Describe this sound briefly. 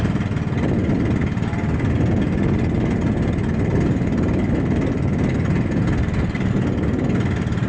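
A motorized outrigger boat's engine running steadily, a low, even drone with no change in pace.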